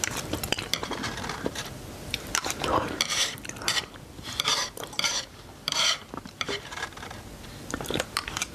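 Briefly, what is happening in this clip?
Chopsticks tapping and scraping against a wooden serving tray, with irregular clicks and scrapes, as the last scraps of noodles are picked up.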